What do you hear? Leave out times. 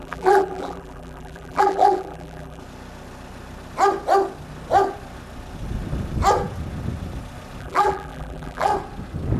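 A dog barking repeatedly: about fifteen short barks at uneven intervals, often in quick pairs.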